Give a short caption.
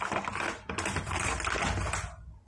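A wooden spatula stirring and tossing creamy fusilli in a frying pan: a dense clatter of small clicks and scrapes in several spells.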